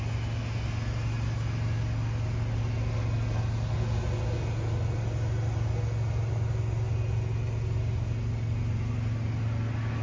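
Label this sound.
truck engine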